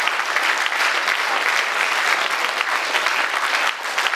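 Crowd applauding: dense clapping from many hands, easing slightly near the end.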